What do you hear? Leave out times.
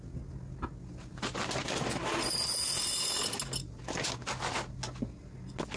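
Empty glass mason jars clinking as they are handled and set down on a stone counter.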